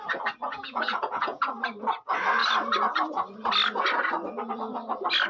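Chickens calling in a rapid, continuous run of short calls and clucks.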